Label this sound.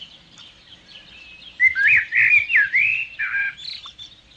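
bird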